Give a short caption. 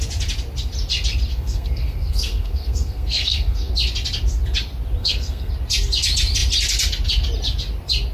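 Small wild songbirds chirping again and again in short calls.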